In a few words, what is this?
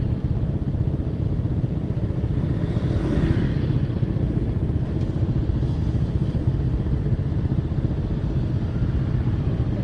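motorcycle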